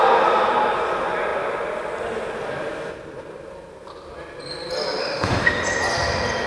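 Indoor football game in a large sports hall: players' shouts and calls echo around the hall, with shoes squeaking on the wooden floor and a sharp thud of the ball a little before five and a half seconds in.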